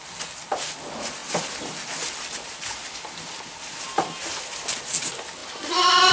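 A lamb bleats once near the end, a high call about a second long. Before it, short faint sucking noises come from lambs feeding at the rubber teats of a wall-mounted lamb feeder.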